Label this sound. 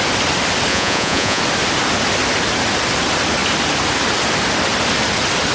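waterfall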